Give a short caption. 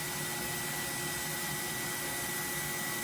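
Industrial machine running steadily: an even rush of noise with a constant high whine.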